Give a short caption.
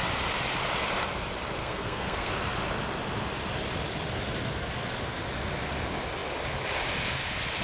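RAF Boeing Chinook tandem-rotor helicopter flying low on its landing approach.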